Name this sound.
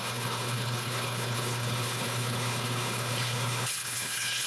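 sanding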